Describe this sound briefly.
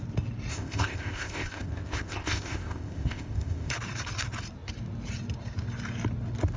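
Gloved hands and a flat pry bar scraping and rubbing over the gritty, granule-coated surface of Tamko asphalt shingles while feeling under the tabs for nails. The scrapes are irregular, with a few sharp clicks.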